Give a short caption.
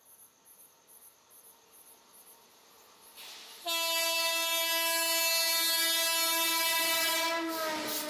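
Horn of an Indian Railways WAP-7 electric locomotive.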